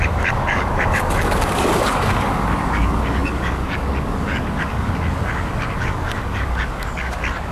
Duck Pond - Duck Pond, Ramsbottom
Ducks jumping into a pond on a warm afternoon.
England, United Kingdom, European Union, 12 June 2010